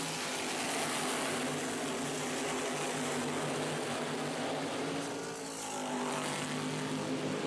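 A pack of race cars running at speed on a short oval, several engines at once. Their pitches shift as the cars pass, with a brief drop in level about five and a half seconds in.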